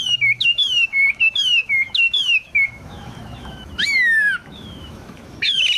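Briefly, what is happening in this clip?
Small songbirds singing in bursts of quick whistled sweeps, chirps and fast trills.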